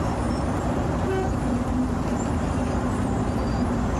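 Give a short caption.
Wirtgen W 210 Fi cold milling machine running steadily while milling asphalt.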